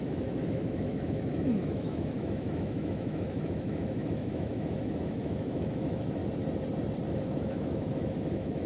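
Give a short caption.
Bangladesh Railway diesel locomotive's engine running with a steady drone and a held tone.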